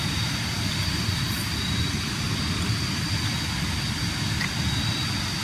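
Steady jungle night ambience: a low, even rumble under a continuous high-pitched insect drone.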